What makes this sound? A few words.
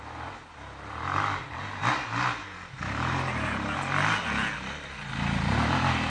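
motorcycle engine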